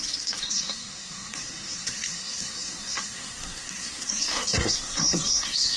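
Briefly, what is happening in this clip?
Birds chirping and calling in the background, with scattered sharp clicks and a few low knocks.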